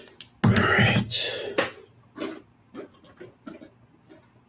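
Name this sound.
marker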